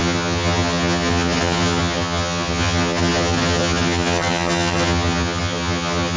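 Steady, loud rushing hiss with a few sharper knocks about four seconds in. It cuts off abruptly near the end.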